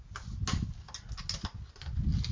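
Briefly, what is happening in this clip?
Cardboard box of a rear shock absorber being handled and opened: irregular clicks and rustles of the card, over low rumbling that comes and goes.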